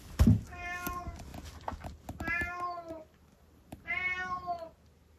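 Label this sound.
cat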